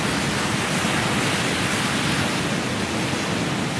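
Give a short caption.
Ocean surf washing and breaking against shoreline rocks.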